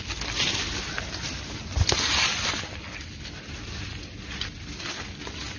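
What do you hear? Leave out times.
Leaves and twigs of a small tree rustling and crackling as baby monkeys climb and swing through its branches.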